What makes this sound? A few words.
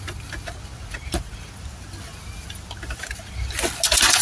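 handling noise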